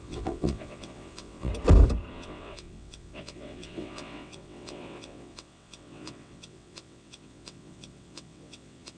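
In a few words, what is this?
snow shovel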